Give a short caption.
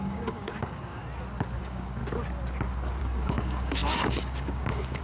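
A basketball bouncing on an outdoor asphalt court: many sharp, irregular bounces from dribbling and passing, with a few louder hits among them.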